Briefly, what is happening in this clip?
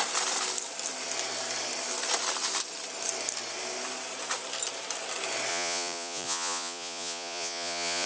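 A Shark upright vacuum cleaner running steadily while pushed back and forth over carpet, its motor hum overlaid by irregular crackling as the gritty "crunchy" carpet mix is sucked up.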